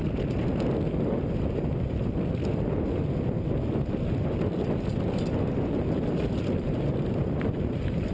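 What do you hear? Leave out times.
Mountain bike descending a rough gravel dirt track at speed: a steady low rumble of wind on the microphone over the crunch of tyres and the rattle of the bike on stones.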